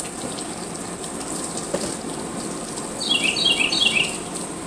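A bird chirping three quick times, each chirp stepping down in pitch, a little past halfway through, over a faint steady background hiss.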